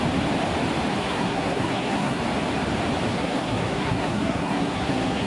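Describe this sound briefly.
Floodwater pouring through a dam's open spillway gates and churning downstream: a steady rushing of water.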